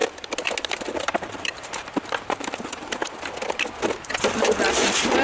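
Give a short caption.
Empty plastic milk jugs being handled and set down on a tabletop: a run of light knocks, clicks and plastic crinkles.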